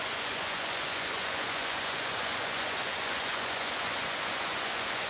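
Steady rushing noise of a river waterfall in high water, quite loud.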